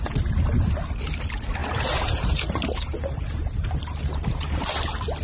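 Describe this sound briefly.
Water lapping and sloshing against the hull of a small boat in irregular swells, with a few light knocks, over a steady low rumble.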